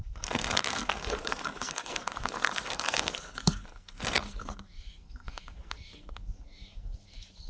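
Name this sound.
plastic bag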